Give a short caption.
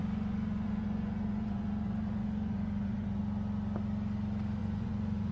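Air spray gun hissing as paint is sprayed: a few short pulls of the trigger.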